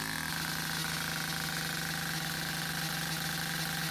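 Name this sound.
cut-off saw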